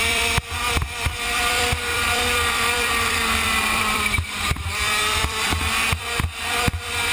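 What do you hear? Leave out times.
Go-kart engine heard from on board, running hard, its pitch climbing along the straights and dropping sharply several times when the driver lifts for corners.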